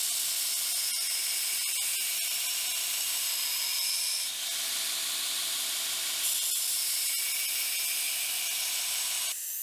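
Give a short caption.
A height gauge's scriber scratching reference lines into 5160 steel knife blade edge and spine, in several short strokes with one sharp click.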